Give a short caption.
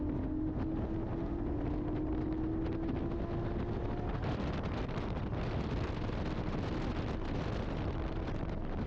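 Porsche 718 GT4's flat-six engine pulling hard, heard from inside the cabin.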